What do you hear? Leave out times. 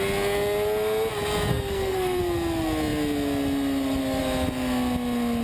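Kawasaki superbike's inline-four engine heard from an onboard camera at speed, its note climbing under acceleration and falling away under braking several times over the lap.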